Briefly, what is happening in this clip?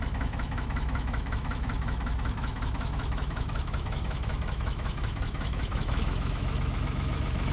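1948 Ferguson TEA20 tractor's 1.9-litre four-cylinder petrol engine idling steadily.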